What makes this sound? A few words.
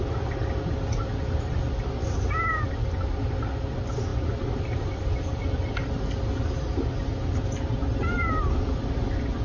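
cat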